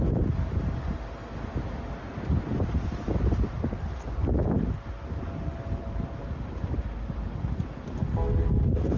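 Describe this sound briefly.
BMW 430i (F33) convertible's folding hard-top opening and stowing into the boot.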